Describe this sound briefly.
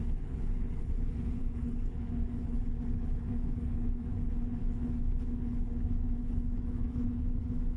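Scania OmniLink articulated city bus on the move, heard on board: a steady engine drone over a loud road rumble.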